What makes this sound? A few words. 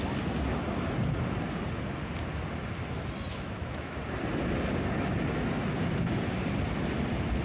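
wind noise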